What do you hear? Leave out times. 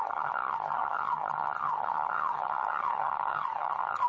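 A vehicle siren on a fast yelp.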